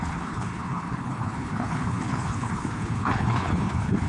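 Street traffic on a city road: a car driving past, heard as a steady low rumble of engine and tyre noise.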